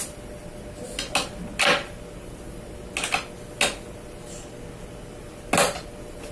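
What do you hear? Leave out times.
Scattered light clicks and knocks, about twenty at uneven intervals, from hard plastic and metal office chair parts being handled and fitted together during assembly.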